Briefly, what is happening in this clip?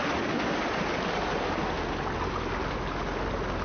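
Gentle surf washing onto a sandy beach, a steady, continuous wash of water.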